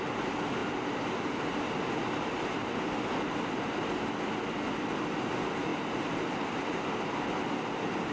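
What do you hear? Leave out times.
A New York City subway Q train running through a tunnel, heard from inside the front car: a steady, loud rumble of wheels on rails. A few sharp clicks of wheels over the track come in the later part.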